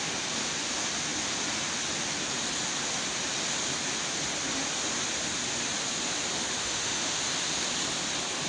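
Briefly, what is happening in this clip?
Waterfall: a steady, hissing rush of water pouring down a rock face.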